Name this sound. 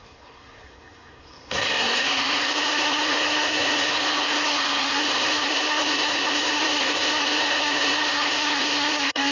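blender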